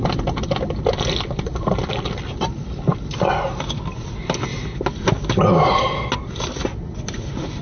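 A man drinking sparkling water from a plastic bottle: swallowing, with scattered small clicks and crackles from the bottle. There is a longer breath out about two-thirds of the way through.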